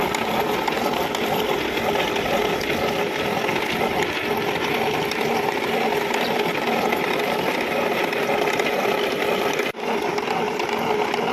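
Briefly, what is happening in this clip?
Machine cutting the thread of a 7-module two-start worm shaft with a rotating toothed cutter under coolant, running steadily at a constant pitch.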